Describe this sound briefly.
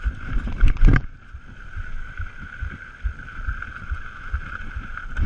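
Mountain bike descending a dirt trail, heard from a camera riding with it: rumbling wind and tyre noise, with a steady high buzz and sharp jolts and rattles from bumps.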